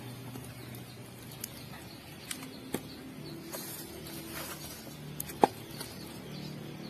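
Wood and charcoal fire crackling under fish grilling in a wire basket: scattered sharp pops, the loudest about five and a half seconds in, over a steady low hum.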